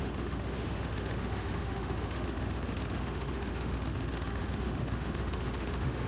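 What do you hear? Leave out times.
Naturally aspirated Hino V8 diesel engine of a tillage tractor running steadily and loudly.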